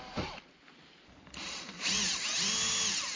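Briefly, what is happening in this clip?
Cordless drill with a 1/8-inch bit drilling pilot holes through a truck's sheet-metal hood.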